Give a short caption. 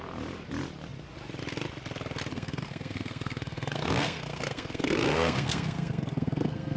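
Enduro dirt bike engines revving hard and falling back again and again, the pitch sweeping up and down as the bikes labour up a steep dirt climb.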